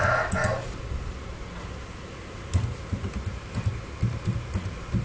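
Computer keyboard typing: a scattering of irregular keystrokes starting about a third of the way in. A short pitched sound fades out within the first second.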